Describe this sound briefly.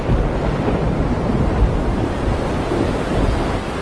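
Two steel ship hulls grinding against each other side by side.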